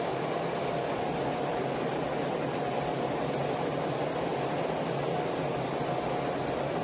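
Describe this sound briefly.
Steady cockpit noise of an F/A-18 jet in flight, heard inside the canopy: engine and air rush as an even, unchanging noise with a steady mid-pitched tone over it.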